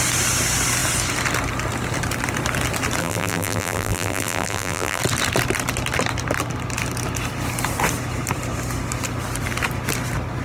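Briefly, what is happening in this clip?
A Mylar foil balloon being inflated.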